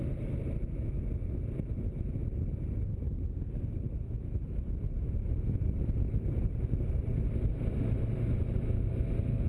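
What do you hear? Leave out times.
Kawasaki Versys motorcycle engine under way at road speed, with a dense low rumble of wind over the microphone.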